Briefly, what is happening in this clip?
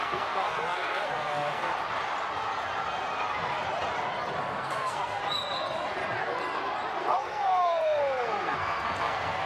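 Basketball being dribbled on a hardwood gym floor during live play, under the steady din of a gym crowd's voices and shouts.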